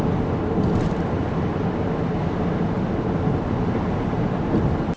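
A car driving through a road tunnel: a loud, steady rumble of tyre and engine noise that cuts off suddenly near the end.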